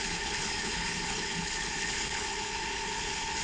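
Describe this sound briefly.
Go-kart engine heard from on board during a race.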